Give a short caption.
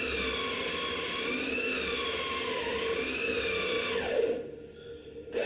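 Corded electric drill running into solid narra wood, its pitch sagging and recovering as the bit loads.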